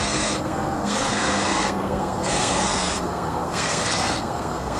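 A person inflating a camping pillow by mouth: five breathy puffs blown into its valve, each under a second long, coming about every second and a quarter.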